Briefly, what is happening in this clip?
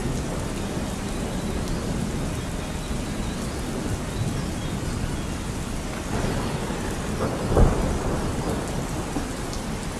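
Steady rain with thunder.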